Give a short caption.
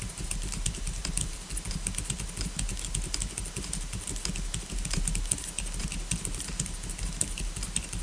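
Fast, steady typing on a small custom mechanical keyboard (Delilah) with a stacked acrylic case and POM plate, fitted with Bobagum switches that are lubed with 205g0 and filmed, and HuB keycaps.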